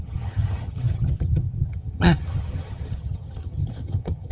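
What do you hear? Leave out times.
Bare hands scooping and packing snow.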